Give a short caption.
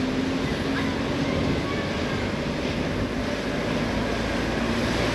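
Car driving along, with a steady rush of road and wind noise.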